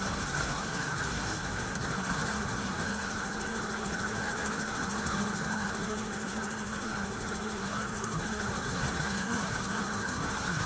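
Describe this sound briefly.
Magni M16 autogyro in flight.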